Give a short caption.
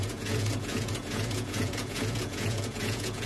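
Shoe sole-stitching machine running steadily, stitching a new leather sole and welt: a rapid, even clatter of needle strokes over the steady hum of its motor. It is stitching through a thick sole.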